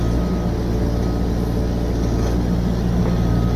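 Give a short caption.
Yanmar SV40 mini excavator's diesel engine running steadily under work.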